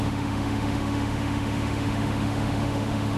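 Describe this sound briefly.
Light aircraft's engine and propeller droning steadily in flight, heard from inside the cabin.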